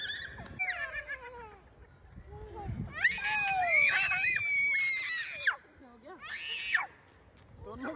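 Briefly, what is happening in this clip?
Small children's high-pitched screams and shrieks during excited play.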